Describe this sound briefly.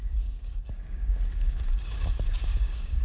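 Wind buffeting the microphone of a camera moving downhill on skis, a loud steady rumble, with the hiss of skis sliding and carving on packed snow swelling and fading with the turns.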